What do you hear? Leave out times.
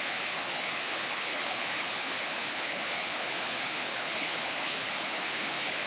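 Water of a shallow forest stream rushing over rocks in small cascades, a steady hiss that grows slowly louder.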